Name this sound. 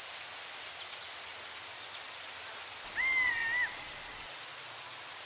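insects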